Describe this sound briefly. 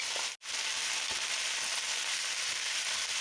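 Diced mushrooms and bell peppers sizzling in hot olive oil in a frying pan, stirred with a wooden spatula.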